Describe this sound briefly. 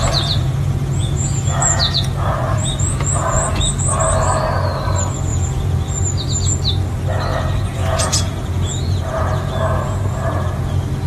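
Japanese white-eyes calling faintly.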